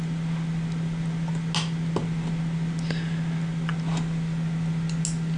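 Soft computer-mouse clicks, a handful scattered over a few seconds, the sharpest about one and a half seconds in, over a steady low hum.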